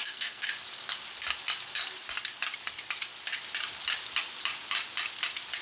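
Minced meat frying in ghee on a hot steel tawa, hissing steadily with rapid, irregular crackles and pops as yogurt is poured onto it.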